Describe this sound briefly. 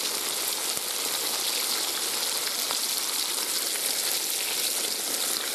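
Flour-dredged carp steaks frying in hot vegetable oil in a kazan.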